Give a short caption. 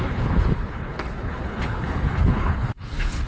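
A car passing on the road.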